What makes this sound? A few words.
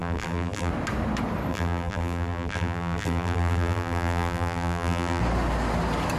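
screwdriver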